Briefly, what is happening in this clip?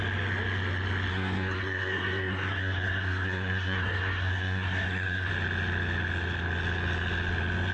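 Massey Ferguson 8130 tractor's diesel engine running steadily under heavy load as it drags a pulling sled slowly down the track.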